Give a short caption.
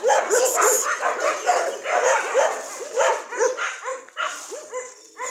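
Many dogs barking and yipping almost without pause, the barks overlapping one another, with a few brief lulls.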